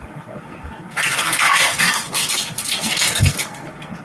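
Rummaging and crackly rustling of plastic packaging as a packaged fishing lure is picked out, starting about a second in and lasting about two seconds, with a dull thump near the end.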